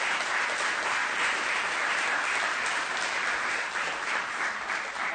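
Audience applauding, dense clapping that eases off slightly near the end.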